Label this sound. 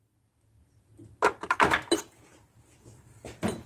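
cordless drill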